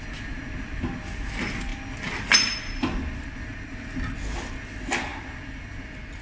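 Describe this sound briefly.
Electric hot-air tunnel shrink oven running, with a steady hum from its hot-air circulation and wire-mesh conveyor. A few sharp clinks come through.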